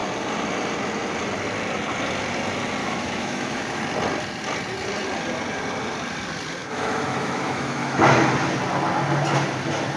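Machinery running steadily, engine-like, with a louder stretch that holds a steady low hum from about two-thirds of the way in until near the end.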